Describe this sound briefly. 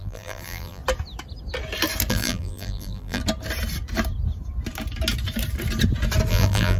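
Irregular clicks, knocks and scraping of a FireMaple backpacking stove kit being handled, with a fuel canister and its stand being fitted back into the cook pot. A low rumble runs underneath.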